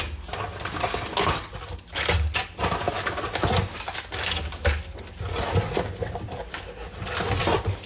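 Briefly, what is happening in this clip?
Capri Sun foil drink pouches crinkling and rustling as they are handled and packed into a clear plastic bin, with irregular knocks and clicks of plastic against plastic.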